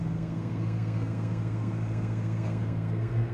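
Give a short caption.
Tractor engine running steadily under load, heard from inside the cab, while it pulls a Gehl round baler.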